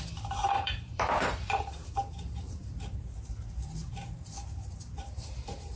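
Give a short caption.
Metallic clicking and scraping as a spanner works the Land Rover Defender's parking brake shoe adjuster back and forth to free it up. The adjuster is stiff and has to be freed before the shoes are refitted.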